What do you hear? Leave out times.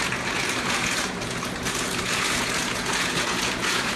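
Plastic bags crinkling and rustling with irregular crackles as frozen reptile-food links are handled and tipped from their original bag into a zip-top sandwich bag.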